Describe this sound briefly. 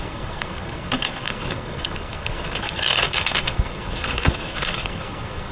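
Handling noise from a car diagnostic scanner kit in its case: clear plastic bags crinkling and rustling, and plastic adapters and cables clicking and knocking against the case, in scattered bursts.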